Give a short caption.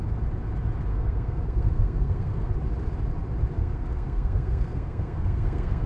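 Car cabin interior while driving on a busy road: a steady low rumble of engine and road noise, with a fainter rushing haze above it.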